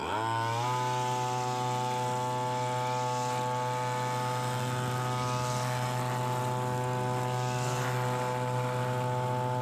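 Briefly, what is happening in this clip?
Petrol backpack brush cutter.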